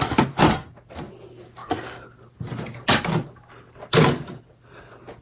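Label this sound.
knocks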